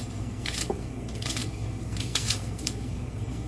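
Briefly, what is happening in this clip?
A kitchen knife slicing through fresh scallion stalks held in the hand.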